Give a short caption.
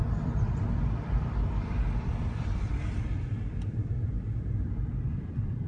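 Car cabin noise while driving: a steady low rumble of engine and tyres on the road, heard from inside the car.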